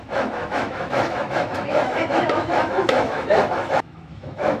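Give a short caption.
A spoon scraping around a mixing bowl of cake batter in quick repeated strokes.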